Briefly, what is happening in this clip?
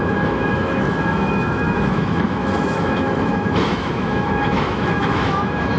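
A railway depot transfer table (traverser) running as it carries a railcar sideways: a steady electric whine with a few short clunks, over crowd chatter.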